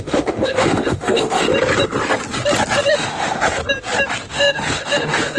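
Minelab Gold Monster metal detector giving short warbling target tones that rise and fall, a few times and stronger near the end, as the coil is swept over a buried target. Under them are scrapes and clicks of the coil brushing loose gravel.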